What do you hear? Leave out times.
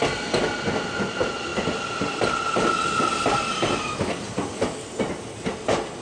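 Electric train braking: its VVVF inverter and traction motors whine in several tones that fall slowly in pitch.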